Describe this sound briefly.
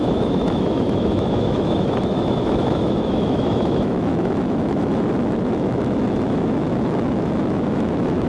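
Steady rushing wind and ice noise on a microphone riding on an iceboat sailing fast over black ice, with a faint thin high whine at times.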